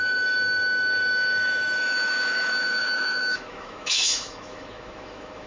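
Short-killer unit giving a steady high-pitched beep for about three and a half seconds while it pushes current into the shorted line on an iPhone XR logic board, then cutting off. About half a second later comes one brief, loud hissing snap.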